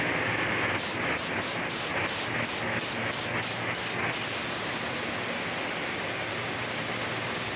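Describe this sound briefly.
Gravity-feed paint spray gun hissing steadily as compressed air atomizes paint onto a car's bodywork, over a low steady hum.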